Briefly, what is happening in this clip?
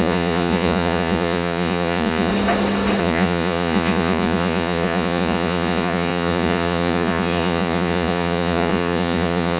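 Steady electrical hum with a constant hiss underneath and a few faint scattered clicks.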